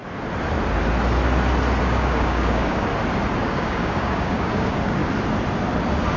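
Steady road traffic noise, fading in at the start, with a deep rumble over the first few seconds.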